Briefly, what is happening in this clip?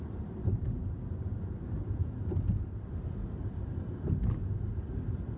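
Steady low rumble of a car's engine and tyres heard from inside the cabin while driving.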